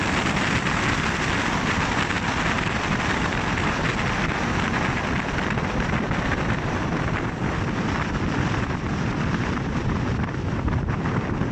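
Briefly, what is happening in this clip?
Road and wind noise of a car driving at motorway speed.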